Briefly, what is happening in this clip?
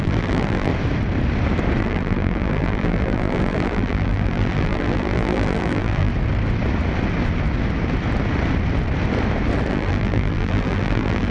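Multiplex Easystar electric RC glider heard from its onboard camera: the electric motor and propeller whine at a steady pitch over rushing wind.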